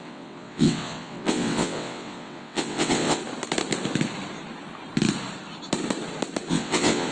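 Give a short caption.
Fireworks bursting overhead.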